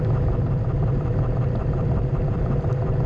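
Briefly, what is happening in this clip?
Onewheel electric board rolling over city pavement, heard from a camera mounted on the board: a steady low rumble of the tyre and hub motor, with a faint hum that drifts slightly in pitch as the speed changes.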